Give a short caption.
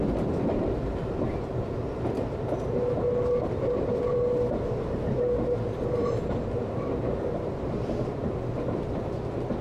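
Nankai 30000-series electric train running on mountain track, heard from inside the driver's cab.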